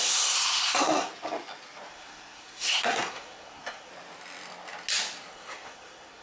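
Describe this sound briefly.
Two metal battle spinning tops, a Blast Top and a Tam Bảo top, just launched into a plastic stadium.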